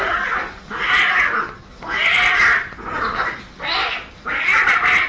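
Two domestic cats fighting: a run of loud, harsh screeches and yowls, about one a second.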